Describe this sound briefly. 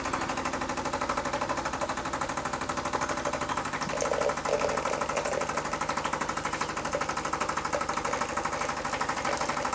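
Bosch Tassimo Style coffee machine running its first water-only cleaning cycle: a faint, steady mechanical buzz that sounds like roadworks.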